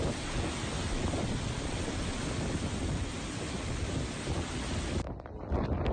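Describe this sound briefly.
Strong blizzard wind blowing, with gusts buffeting the microphone.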